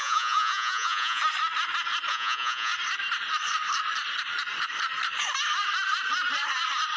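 High-pitched, unbroken giggling laughter.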